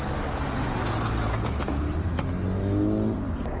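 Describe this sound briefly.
Steady wind and road noise from a rider moving through traffic, with cars passing close.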